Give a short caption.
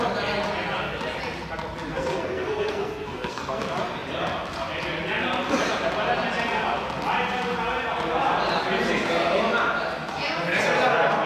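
Indistinct chatter of many voices echoing in a large sports hall, with occasional thuds of balls hitting the floor.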